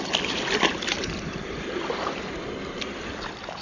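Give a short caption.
Small waves washing on a sandy shore with wind on the microphone, and a few light knocks and rustles of handling.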